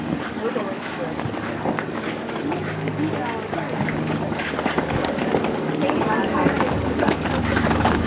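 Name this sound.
horse hooves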